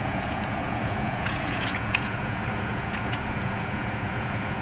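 Steady road and engine noise inside a moving car's cabin, with a few faint clicks.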